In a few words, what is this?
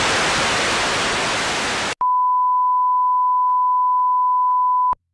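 test tone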